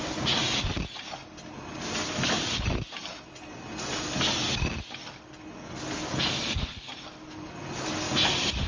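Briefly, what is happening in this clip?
Paper bucket forming machine running in a steady cycle.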